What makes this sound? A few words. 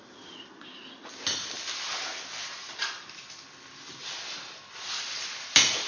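movement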